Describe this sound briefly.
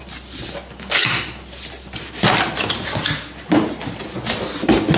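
Cardboard shipping box being opened by hand: irregular scraping and rustling of cardboard and plastic wrap as the top flaps are worked loose and pulled open.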